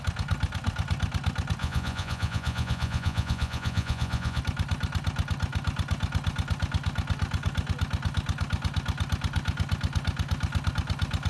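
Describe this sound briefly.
Small water-pump engine running steadily with an even, rapid pulse, unchanging throughout.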